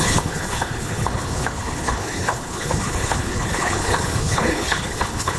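Kitchen knife chopping green capsicum on a cutting board: short, even taps about two or three a second. A steady low rumble and hiss runs underneath.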